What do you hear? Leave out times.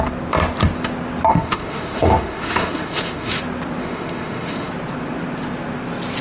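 Chef's knife chopping whole nuts (almonds and pecans) on a wooden cutting board: irregular sharp knocks in quick clusters.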